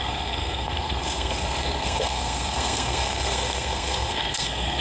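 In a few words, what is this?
fire starter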